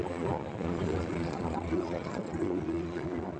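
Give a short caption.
Motor scooter being ridden on the road: its engine runs under steady wind noise on the microphone.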